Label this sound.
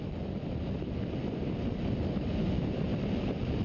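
motorcycle wind noise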